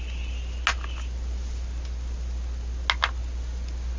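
Gel polish bottles set down one at a time on a hard work surface: one sharp click about a second in, then a quick pair of clicks near the three-second mark.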